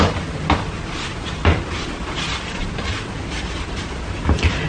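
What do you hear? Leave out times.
Hands shaping soft bread dough on a baking tray: faint rustling and rubbing.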